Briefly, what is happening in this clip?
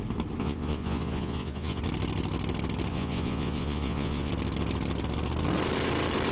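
Nitrous big-block V8 in a drag-racing pickup idling roughly through open exhaust dumps, revved up and down a few times.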